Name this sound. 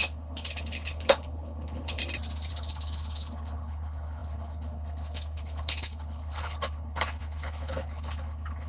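hand tools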